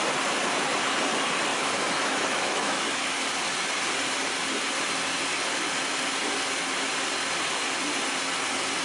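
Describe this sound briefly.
Mitsui Seiki HJ63A horizontal machining center hissing steadily through a pallet change.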